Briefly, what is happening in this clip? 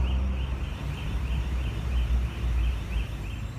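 City street traffic: the steady engine rumble of cars and a bus.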